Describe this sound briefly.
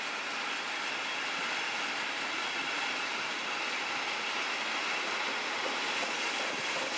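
DB Class 218 diesel-hydraulic locomotive working hard as it hauls its train up a steep gradient, heard close behind it from an open coach window.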